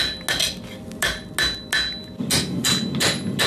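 Hammer blows on a steel bar being bent for a forged tool rack, about a dozen in all. Sharp, ringing strikes at an uneven pace in the first two seconds, then a quicker run of softer blows.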